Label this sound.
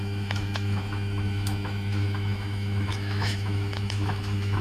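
washing machine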